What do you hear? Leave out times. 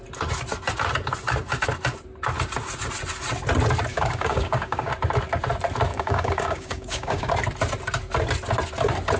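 Stiff washing-up brush scrubbing a plastic washing machine detergent drawer in a bowl of water.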